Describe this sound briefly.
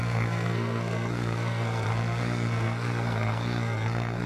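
Turbocharged Can-Am Maverick X3 side-by-side engine at high revs under load in a mud race, heard from the cockpit.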